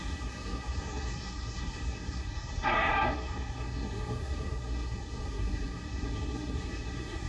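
Diesel locomotive air horn giving one short blast about three seconds in, over a steady low rumble.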